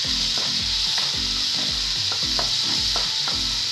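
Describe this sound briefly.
Onions and tomatoes sizzling in hot oil in a nonstick pan as they are stirred.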